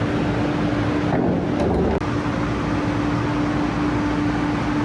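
Steady hum of a stopped Amtrak Acela train at the platform, with one held tone running through it. About one and a half seconds in come two short clunks as the portable boarding ramp is set down at the train door.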